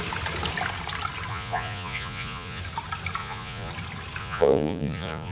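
A 1960s Eljer urinal flushed by its chrome flushometer valve: a sudden rush of water as the handle is pressed, settling into steady running water, with a second brief surge about four and a half seconds in.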